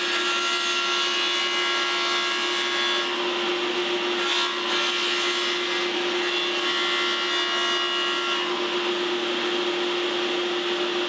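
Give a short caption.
Table saw running steadily, its blade cutting a shallow scoop across the underside of a wooden chair-seat blank as the blank is pushed over it on a jig. The cutting sound rises several times over the steady motor note, about four passes, with the blade biting into the wood on each.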